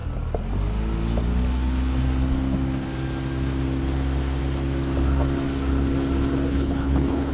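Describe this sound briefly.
Small outboard motor on an inflatable dinghy.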